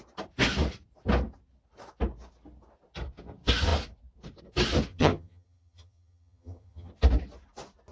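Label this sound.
cordless drill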